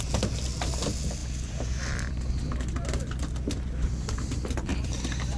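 Sportfishing boat's engine running with a steady low drone, over scattered clicks and knocks of rod and reel being handled at the rail, with a thump right at the start.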